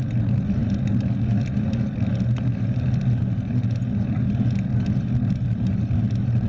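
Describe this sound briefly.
Steady, loud rumble of wind buffeting a bike-mounted GoPro's microphone, mixed with mountain-bike tyres rolling on asphalt at speed.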